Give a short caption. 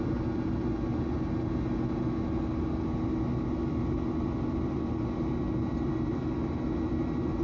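Jet airliner cabin noise in the climb after takeoff: a steady roar of engines and airflow with a few constant hums layered in.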